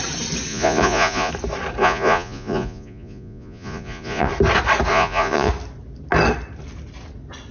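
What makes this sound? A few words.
knife chopping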